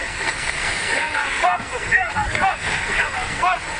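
Several voices shouting across the water from nearby yachts, in short high-pitched calls from about one and a half seconds in. Under them runs a steady rush of wind and water along the hull of a sailing yacht under way.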